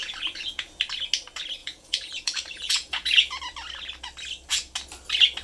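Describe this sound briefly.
Budgerigars chirping and warbling in a continuous chatter.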